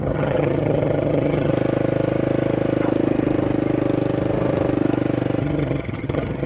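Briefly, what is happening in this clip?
Yamaha Raptor 700R ATV's single-cylinder four-stroke engine running under throttle while riding, its revs rising and falling.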